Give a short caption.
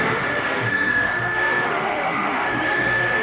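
CB radio receiver on channel 28 putting out loud band noise from a skip signal.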